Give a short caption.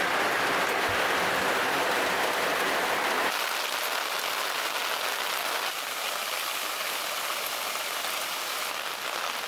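Heavy rain pouring down steadily.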